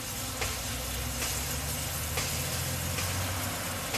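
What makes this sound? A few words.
steam locomotive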